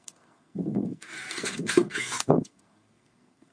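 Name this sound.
cordless drill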